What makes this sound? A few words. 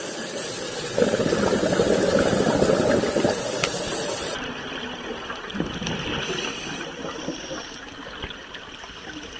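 water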